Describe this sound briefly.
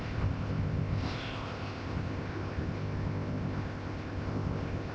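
Steady engine and road noise inside a moving car's cabin, with a car horn sounding.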